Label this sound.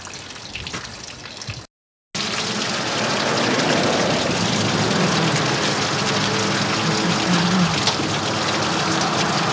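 outboard motor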